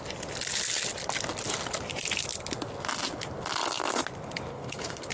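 Rustling and crinkling as small gear is handled and picked out of a fabric organizer, with light clicks of items knocking together; the loudest bouts come about a second in and again around three to four seconds in.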